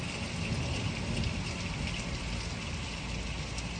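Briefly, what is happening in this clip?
Steady heavy rain during a thunderstorm.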